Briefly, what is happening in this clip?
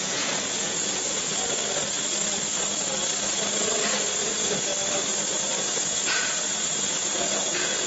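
Electric arc welding in a workshop.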